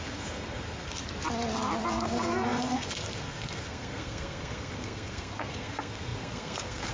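A domestic chicken calling once: a wavering, pitched call lasting about a second and a half, starting about a second in. A few faint clicks follow near the end.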